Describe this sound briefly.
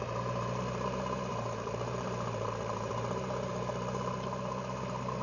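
JCB backhoe loader's diesel engine running while the front loader bucket scoops and pushes soil.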